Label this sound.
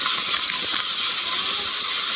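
boat spray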